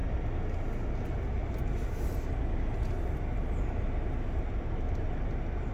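Pickup camper driving slowly over a rough gravel track, heard from inside the cab: a steady low rumble of engine and tyres on loose stones.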